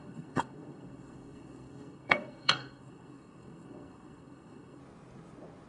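Metal tins clinking as they are handled and set down: a light tap under half a second in, then two sharp, ringing clinks about half a second apart.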